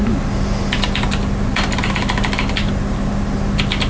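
Computer keyboard typing in three short runs of keystrokes, faint, over a steady low hum.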